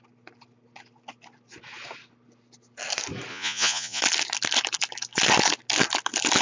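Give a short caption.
Hands handling trading cards and a foil pack wrapper: light card clicks.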